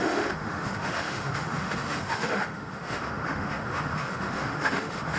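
Fire hose nozzle spraying a straight stream of water into a burning doorway to knock down the fire: a steady rushing hiss.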